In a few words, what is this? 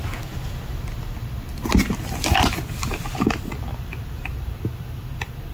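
plastic packaging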